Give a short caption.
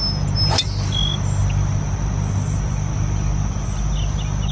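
Golf driver striking a ball off the tee.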